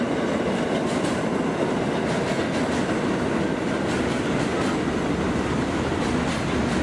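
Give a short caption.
New York City subway trains on the rails: a steady heavy rumble and rattle of steel wheels on track.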